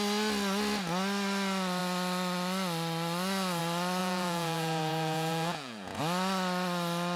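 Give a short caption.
Husqvarna 562 XP two-stroke chainsaw cutting into a standing tree trunk at high revs, its engine note wavering as the chain loads up and recovers, with a few brief drops in revs.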